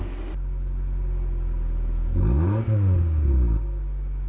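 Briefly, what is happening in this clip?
2000 Honda Prelude's H22 four-cylinder VTEC engine running through a newly fitted RSR Exmag cat-back exhaust, heard at the tailpipe. It idles steadily.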